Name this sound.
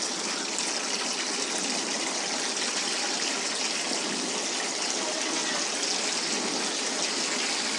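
deep frying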